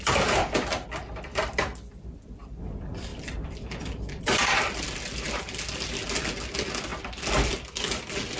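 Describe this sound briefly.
Scattered clicks, knocks and rustles of someone moving about a room and rummaging for a pair of scissors.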